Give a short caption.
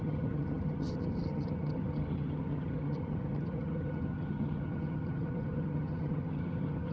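Jet airliner cabin noise on descent: the steady roar of the engines and rushing air.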